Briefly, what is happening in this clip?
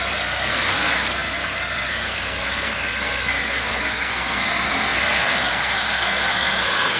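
Compressed-air water spray gun hissing as it blasts a fine jet of water mist onto a car, a steady hiss that swells and eases a little as the spray is aimed about.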